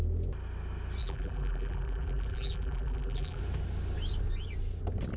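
Engine of a SAIC Maxus van-based motorhome running at low speed as it is driven slowly. A few short high chirps come through in the middle. The engine sound fades near the end, followed by a sharp click.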